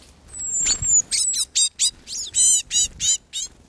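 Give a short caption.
Tits, great tits among them, calling busily: many short high chips and thin falling whistles.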